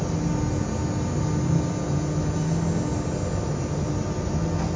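Stationary Z2N (Z 20500-series) double-deck electric multiple unit, rame 164A, humming steadily as its onboard equipment runs. It is a continuous low drone with a held mid-pitched tone and a deeper tone that fades in and out.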